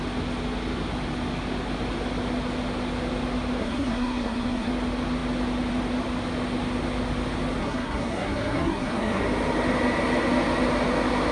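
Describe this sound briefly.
Class 91 electric locomotive humming with several steady tones, from its traction equipment and cooling fans.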